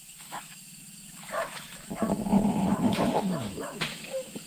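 An animal's loud, rough, rapidly pulsing call, starting about two seconds in and lasting about a second and a half, ending in a falling tone.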